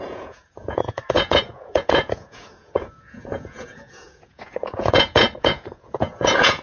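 Scattered clinks and knocks of cookware being handled on a stovetop: a saucepan and a glass lid, in short clusters of sharp taps with quiet gaps between.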